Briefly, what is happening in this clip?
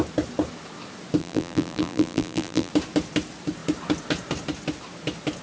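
Paintbrush dabbing paint through a plastic stencil onto a journal page.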